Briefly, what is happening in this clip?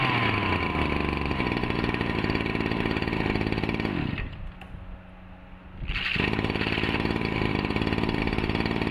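Shindaiwa 260 two-stroke brush cutter engine, 26cc, pull-started by its recoil cord.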